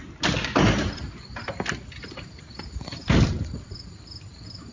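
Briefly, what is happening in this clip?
Handling rustle and a run of knocks and thumps as a door is worked on the way out of the house.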